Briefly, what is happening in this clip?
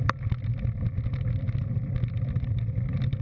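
A moving vehicle's engine running at a steady speed: a constant low drone that neither rises nor falls.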